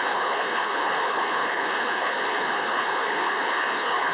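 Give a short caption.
Small mountain stream babbling over rocks, a steady, even rush of running water.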